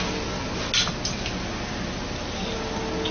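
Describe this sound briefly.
Hair-cutting scissors snipping through long, dry hair in separate crisp snips.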